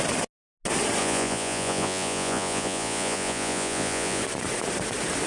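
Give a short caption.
Steady rain with floodwater rushing over a submerged crossing, a full noisy wash.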